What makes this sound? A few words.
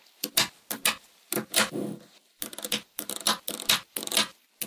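magnetic balls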